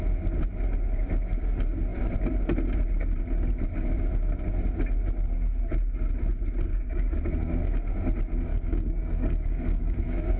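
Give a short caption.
Polaris RZR side-by-side's engine running under way on a rough dirt trail, a steady deep drone whose pitch rises and falls with the throttle.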